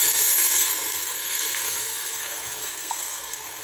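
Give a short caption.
Liquid poured from a glass measuring jug into a hot enamelled Dutch oven of sautéed vegetables and spices, hissing and sizzling loudly as it hits the hot pan.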